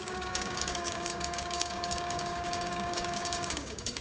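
A motor-driven reel machine running, a steady whir with rapid clicking and crackle. Shortly before the end the whir falls in pitch and stops as the machine runs down, while the clicking goes on.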